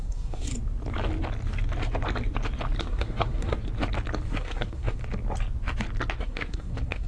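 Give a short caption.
Close-miked chewing and crunching of crispy fried balls, a dense run of irregular wet and crisp mouth sounds, over a low steady hum.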